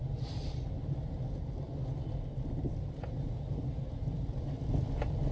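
Steady low rumble of a car driving slowly, its engine and tyres heard from inside the cabin.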